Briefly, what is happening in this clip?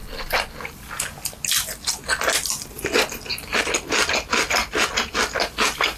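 Close-miked chewing of crunchy braised lotus root.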